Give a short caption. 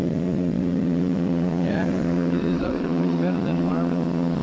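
An engine running steadily at a constant speed throughout, with faint voices over it.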